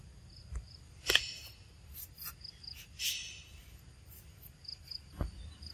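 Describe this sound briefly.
Insects chirping in short high-pitched groups of three or four, repeated several times. Scattered sharp clicks and brief rustling noises come over them.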